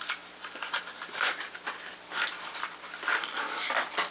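Plastic packaging crinkling and rustling as it is handled, with scattered small clicks and one sharp tap about one and a half seconds in.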